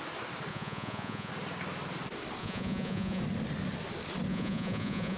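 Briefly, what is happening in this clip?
Heavy rain falling steadily.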